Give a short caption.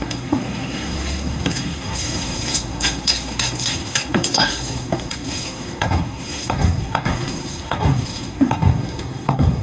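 A butcher's knife chops goat meat on a wooden log chopping block.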